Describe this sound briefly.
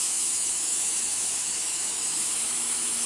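High-pressure washer jet blasting a wet concrete floor: a steady, loud hiss of spraying water, with a faint low hum beneath it.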